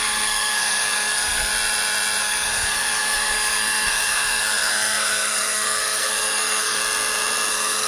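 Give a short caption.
Radio-controlled scale Bell 47G model helicopter running, its small smoking nitro engine and rotor giving a steady high whine that rises and falls in pitch as it lifts off and hovers low.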